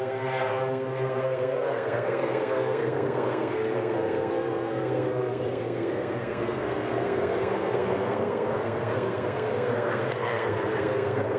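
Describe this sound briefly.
Engines of several 250cc sport racing motorcycles (Honda CBR250RR and Yamaha R25 parallel twins) running together, their overlapping pitches rising and falling as the riders brake and accelerate through corners.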